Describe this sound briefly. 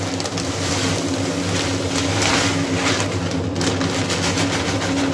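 Crushed pale malt pouring from a plastic bag into a mash tun: a steady rushing hiss of grain, with the bag crinkling, over a low steady hum.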